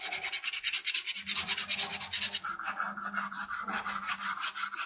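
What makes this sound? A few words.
hand sanding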